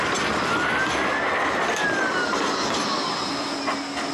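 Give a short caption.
Bombardier Flexity 2 tram rolling past close by on street track, a loud rushing with a few clicks from wheels and rails.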